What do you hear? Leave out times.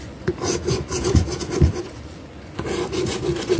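Scratching the coating off a scratch-off lottery ticket.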